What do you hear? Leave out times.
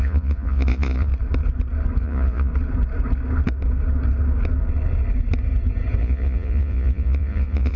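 Mountain bike riding over a sandy dirt track, heard from a camera mounted at the rear wheel: a steady low rumble of tyre and wind noise, with frequent knocks and rattles as the bike goes over bumps.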